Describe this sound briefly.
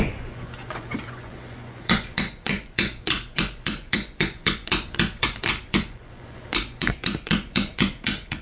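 Hammer blows on a steel tube used as a driver, tapping a tight-fitting part down onto a tool and cutter grinder spindle. It starts as a dozen or so scattered single blows.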